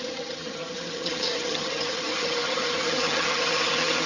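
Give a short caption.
Vibratory bowl feeder loaded with plastic screw caps, running: a steady hum with the caps rattling against the steel bowl and track as they feed around the spiral.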